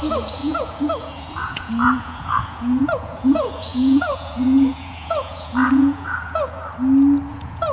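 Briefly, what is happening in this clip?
Low hooting bird calls.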